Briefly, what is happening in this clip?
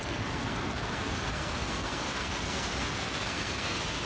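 Steady rushing wind noise on the microphone.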